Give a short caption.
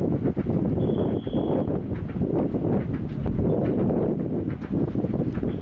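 Gusting wind buffeting the microphone.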